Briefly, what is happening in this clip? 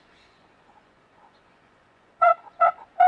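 Turkey yelping.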